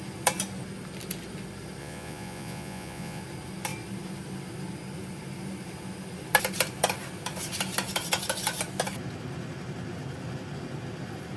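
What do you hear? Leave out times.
Metal spoon clinking and scraping against stainless steel bowls.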